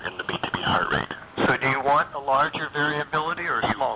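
Speech: a voice talking continuously.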